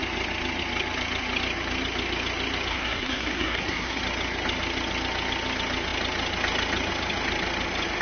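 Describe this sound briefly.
Soviet T-40AM tractor's air-cooled four-cylinder diesel running steadily as the tractor drives along a rutted off-road track, its engine note holding nearly constant.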